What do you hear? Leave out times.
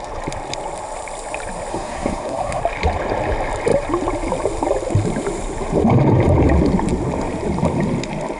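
Muffled water movement heard from underwater through a camera housing.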